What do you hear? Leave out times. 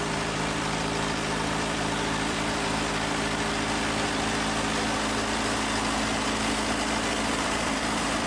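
Mahindra Arjun 555 tractor's diesel engine, fitted with an aftermarket turbo, running steadily while pulling a 13-tine cultivator through plowed soil.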